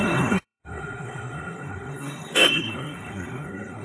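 Street traffic noise with a car horn giving one short toot about two and a half seconds in. The sound drops out completely for a moment near the start.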